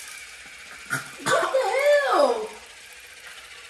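A woman's wordless vocal sound, about a second long, wavering up and down in pitch, just after a brief click about a second in.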